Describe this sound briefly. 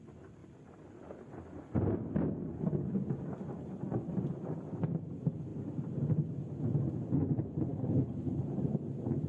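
Thunder: a low rumble builds.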